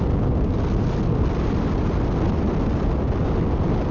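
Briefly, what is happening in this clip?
Steady wind buffeting on the microphone of a motorcycle at riding speed, a constant low roar with the machine's running and road noise blended in.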